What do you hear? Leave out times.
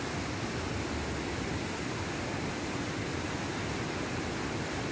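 Large waterfall running in flood, water pouring over rock ledges in a steady, loud rush of noise with no breaks.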